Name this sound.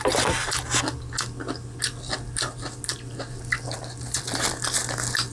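chewing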